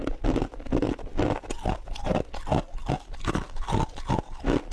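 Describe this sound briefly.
Freezer frost crunching as it is bitten and chewed close to the microphone: a dense, continuous run of crackling crunches.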